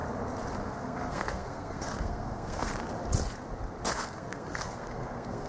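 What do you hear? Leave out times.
Deutz F8L413 air-cooled V8 diesel of a Wagner ST3.5 Scooptram loader idling steadily, with scattered crunching and clicking steps close by.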